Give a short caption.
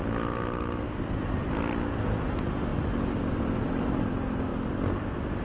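A Honda Beat 110 FI scooter's single-cylinder engine running on the move, its pitch rising and falling with the throttle, over a steady rush of wind.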